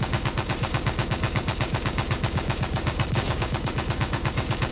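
Toy M16-style assault rifle giving out its machine-gun firing sound with the trigger held: a fast, even rattle of shots, about eight a second, that never lets up.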